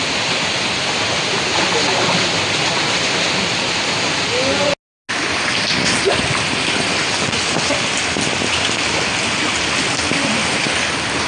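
Steady heavy rain hissing down, with scattered louder drops ticking close by in the second half. The sound cuts out for a moment about four and a half seconds in.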